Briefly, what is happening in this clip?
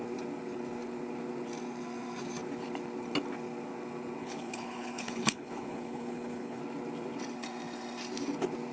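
Benchtop drill press running steadily while a number 40 bit pilot-drills holes through a hydrofoil plate.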